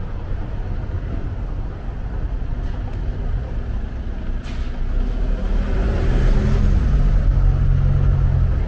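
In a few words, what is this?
car engine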